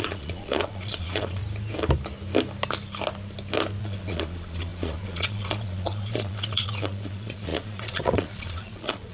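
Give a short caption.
Close-up crunching and chewing of dry slate chips bitten from a slate stick.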